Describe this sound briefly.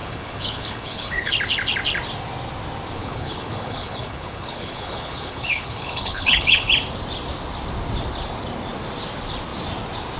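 Common nightingale singing.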